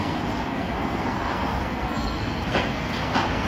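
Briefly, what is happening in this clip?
Steady city street noise: a continuous rumble of road traffic.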